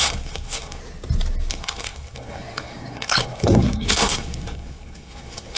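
Plastic wrapper of a Topps baseball card pack being torn open and crinkled, in a few quick rips and rustles, loudest about four seconds in, with soft thumps from handling.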